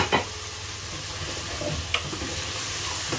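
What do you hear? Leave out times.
Peeled taro corms tipped from a steel colander into an aluminium pot.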